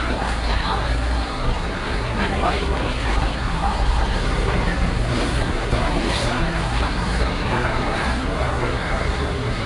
豐東黃昏市場, Fengyuan Dist., Taichung City - dusk market
Walking in the dusk market, Traffic sound, Binaural recordings, Sony PCM D100+ Soundman OKM II